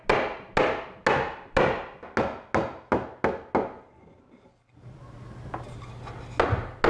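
Hammer blows driving a sliding-dovetail rail into its waxed groove in a camphor laurel slab. The sharp wooden strikes come about two a second, stop for a couple of seconds around the middle, then resume.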